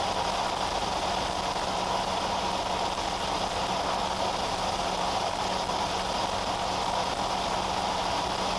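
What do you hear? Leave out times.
Steady in-cabin noise of a car cruising on a highway at about 110 km/h: tyre and wind noise with a constant low engine hum, unchanging throughout.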